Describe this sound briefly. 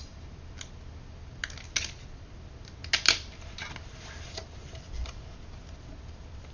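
Gift-wrapping sounds close to the microphones: scattered crinkles, rustles and sharp clicks as paper and wrapping supplies are handled.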